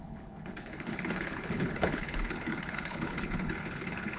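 The capstan drive of a 1974 Wharfedale XP cassette deck starts running just under a second in and keeps up a faint, steady mechanical racket, possibly the belts slipping. A single click about two seconds in.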